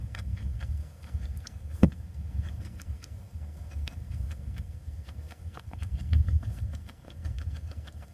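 Hairless guinea pig licking and chewing cherry tomato juice off a hard surface: a run of small wet clicks and smacks, with one sharp knock about two seconds in.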